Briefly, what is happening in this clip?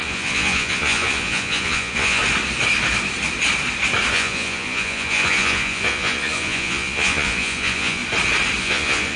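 Container freight train behind a DB Cargo class 189 electric locomotive rolling past.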